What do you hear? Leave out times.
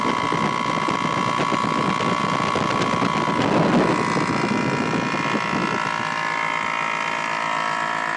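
Zanzottera MZ 34 single-cylinder two-stroke aircraft engine running on a ground run-up under its full cowling.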